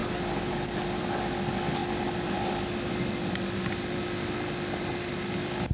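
A diesel engine running steadily: a constant hum with a heavy hiss over it. It drops away abruptly for a moment near the end.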